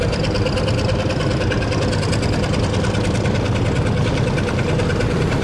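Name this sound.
boat engine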